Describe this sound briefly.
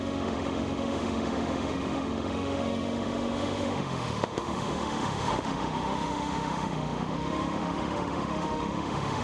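Go-kart engine running close behind the seat.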